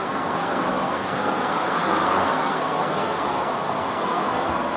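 Dried, baked lotus leaves rustling and crinkling as they are pulled open by hand, a dense crackly rustle that swells in the middle.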